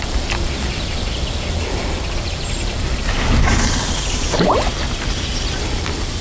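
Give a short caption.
Light wind rumbling on the microphone, with faint clicks and handling noises from a fishing rod and spinning reel.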